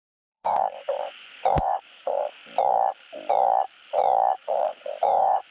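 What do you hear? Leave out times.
Male balloon frog (Glyphoglossus molossus) giving its advertisement call to attract mates.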